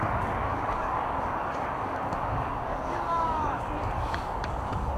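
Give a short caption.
Open-air soccer field ambience: indistinct voices of players and spectators across the pitch over a low wind rumble on the microphone.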